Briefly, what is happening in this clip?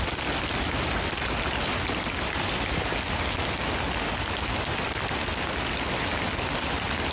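Steady rain pattering, a hiss dotted with many small drop ticks.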